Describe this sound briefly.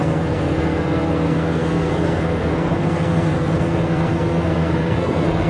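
2020 Ski-Doo Expedition Xtreme snowmobile's 850 E-TEC two-stroke engine running at a steady cruising speed under way.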